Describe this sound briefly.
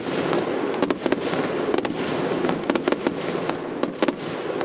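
Fireworks display in full barrage.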